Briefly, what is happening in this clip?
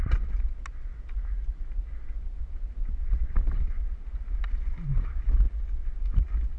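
Downhill mountain bike ridden fast down a rocky dirt trail: wind rumbling on the helmet-mounted microphone over steady tyre noise on dirt and loose stones.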